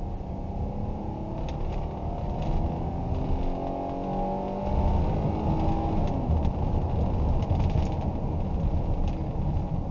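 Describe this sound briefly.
The Ford Edge's V6 engine revs hard in first gear under full throttle, heard from inside the cabin.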